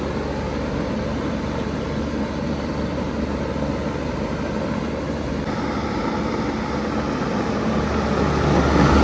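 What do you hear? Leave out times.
Bard 3-ton wall-hung heat pump running in cooling mode: a steady low hum with the rush of its fan.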